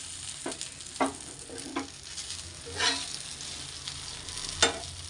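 Masala-coated fish pieces sizzling in a little oil on a flat black pan, with a metal spatula scraping and clicking against the pan about five times as the pieces are turned and lifted.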